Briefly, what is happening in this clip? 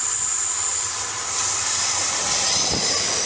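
Stadler FLIRT electric multiple unit passing close by on a curve.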